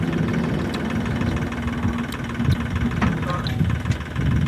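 An engine idling steadily, with a low rumble.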